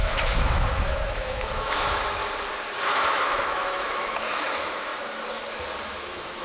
Cerezales del Condado, León, España - Miguel González: Paseo sonoro por el Auditorio de la Fundación Cerezales
Miguel González: Paseo sonoro por el edificio en construcción del Auditorio de la Fundación Cerezales